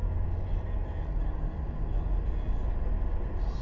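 Car driving along a road: a steady low rumble of tyre and engine noise heard inside the cabin.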